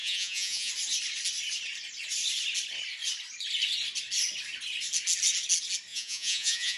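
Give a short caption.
Budgerigars chattering and warbling, a steady, dense stream of high chirps that never pauses.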